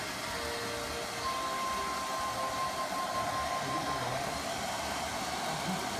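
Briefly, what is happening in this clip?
Handheld hair dryer blowing steadily as hair is dried.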